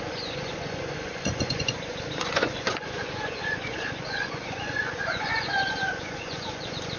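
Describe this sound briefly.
Birds calling in the background: short chirps and a few quick stuttering trills, along with chicken-like clucks, over a faint steady hum.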